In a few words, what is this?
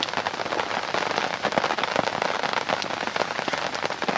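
rain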